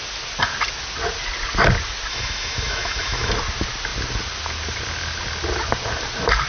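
Underwater clicks and knocks: a sharp knock about one and a half seconds in and another near the end, with smaller clicks between, over a low rumble of water movement.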